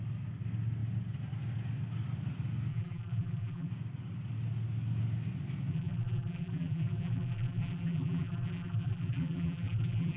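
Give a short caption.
GEU-40 diesel-electric locomotive hauling a loaded coal train through at speed.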